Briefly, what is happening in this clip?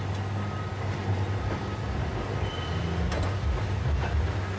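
Diesel engines of heavy construction equipment running steadily.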